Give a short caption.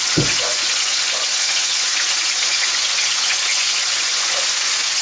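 Beef medallions sizzling steadily in hot oil in a non-stick frying pan as more pieces are laid in, with a few soft knocks.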